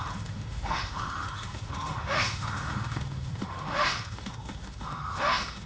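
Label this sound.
waterfowl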